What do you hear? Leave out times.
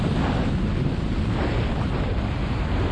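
Wind rushing over a skier's camera microphone at speed, with the skis hissing on the snow.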